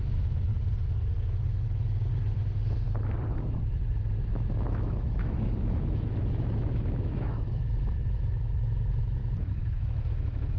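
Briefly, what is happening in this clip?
Motorcycle in motion heard through an on-board camera microphone: the engine running under a steady, heavy low rumble of wind on the mic.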